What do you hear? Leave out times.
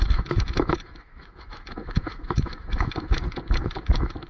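A running dog's footfalls and body jolts, heard through a camera strapped to the dog.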